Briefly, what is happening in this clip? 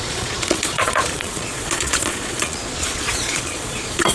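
Cleaver slicing squid on a wooden cutting board.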